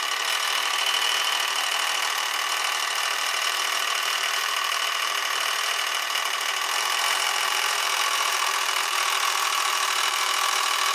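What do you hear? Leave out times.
Hydraulic press's pump motor running steadily as the ram crushes a metal pipe fitting under several tonnes of load.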